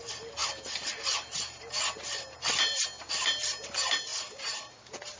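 Hand hacksaw cutting through metal in quick, even back-and-forth strokes, about three a second, with a faint metallic ring between strokes.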